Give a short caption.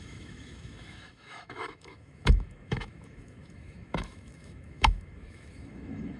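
Knife cutting raw lamb fat on a wooden cutting board.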